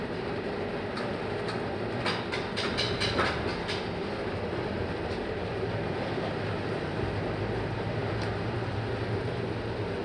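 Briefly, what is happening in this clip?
Soft-serve ice cream machine running with a steady low motor hum while soft-serve is drawn from a spout into a cup.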